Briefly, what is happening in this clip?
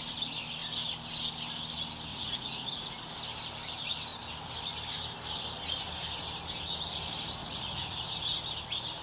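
Many small birds chirping at once, a continuous chatter of quick high chirps.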